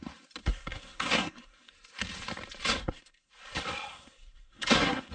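Small shovel digging into packed snow, with crunching scoops and scrapes about once a second.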